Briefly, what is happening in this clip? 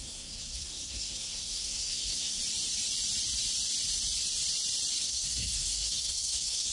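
Cicada chorus.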